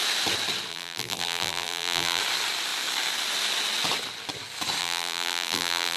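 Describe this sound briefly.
Firework fountains and falling glittering stars hissing in a dense, steady rush.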